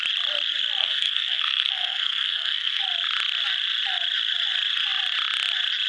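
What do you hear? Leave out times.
Ornate narrow-mouthed frog (Microhyla ornata) calling.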